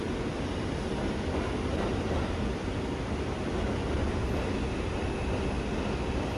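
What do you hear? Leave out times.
R142 subway car running between stations, a steady rumble of wheels on rail and running gear.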